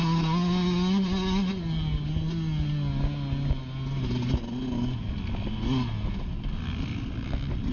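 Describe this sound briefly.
Motocross dirt bike's engine on the track, revving up and falling back again and again as the rider works the throttle through the corners and straights.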